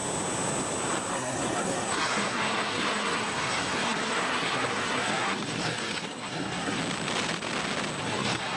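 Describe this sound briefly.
Steady rushing of airflow over the onboard camera microphone of an FPV model aircraft in flight, mixed with the noise of its motor and propeller.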